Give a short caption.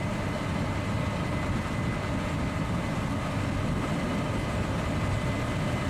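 Case IH 9250 combine harvester running steadily as it harvests rice: a heavy diesel engine rumble with a steady high whine over it.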